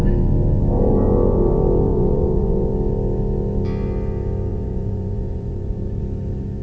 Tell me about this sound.
Soundscapes > Nature
Here are a few edits from a long recording (12 hour) of storm Bert November 2024 here in central Scotland. The sounds are both the wind swelling on the harp in addition to the rain hitting the strings of my DIY electric aeolian harp. THis is a selection of short edits that reflect the more interesting audio moments captured.